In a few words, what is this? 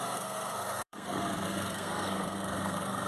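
boat engine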